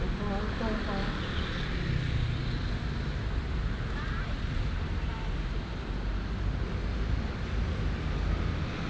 仁祥公園, Zhongli Dist., Taoyuan City - in the Park
in the Park, Traffic sound, Binaural recordings, Sony PCM D100+ Soundman OKM II
Taoyuan City, Taiwan, 29 November, 08:35